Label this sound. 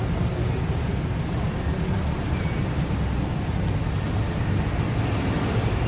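traffic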